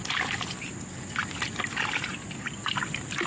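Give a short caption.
Hands splashing and sloshing in small buckets of muddy water holding freshly caught fish, in short irregular splashes and trickles.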